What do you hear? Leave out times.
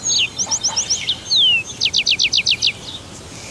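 Several songbirds singing in the early morning: rapid high trills and slurred whistled notes from more than one bird.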